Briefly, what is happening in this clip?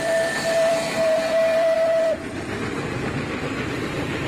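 ČSD class 434.2 steam locomotive 434.2186 approaching and passing with its train of coaches, the running noise growing louder as it nears.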